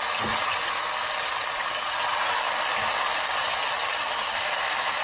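Strips of venison tenderloin sizzling steadily in a hot frying pan, with a couple of faint soft thuds as more strips are laid in.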